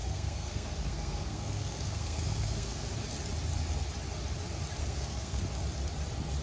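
Flour-coated cooked rice sizzling steadily in a pan of hot oil as it fries crisp, over a steady low hum.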